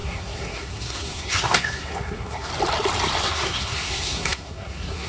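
Water trickling and splashing off a wet cast net as it is hauled out of shallow river water, loudest about one and a half seconds in.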